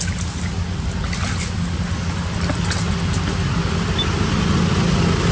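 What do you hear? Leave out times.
Water splashing and lapping in a steel basin as young macaques climb and play in it.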